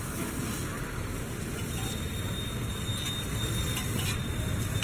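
Noodles sizzling on a hot flat pan over a gas burner as they are stirred and tossed, with a few short metal clicks from the utensil in the second half, over steady road-traffic rumble.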